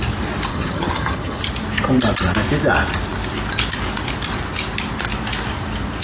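Chopsticks and tableware clinking irregularly against plates, bowls and foam takeout boxes during a meal, a scatter of small clicks with the loudest about two seconds in.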